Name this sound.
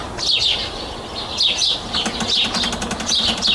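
insects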